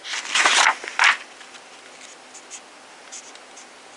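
The paper page of a children's storybook being turned by hand: a rustle and a brisk swish in the first second and a half, then faint small ticks.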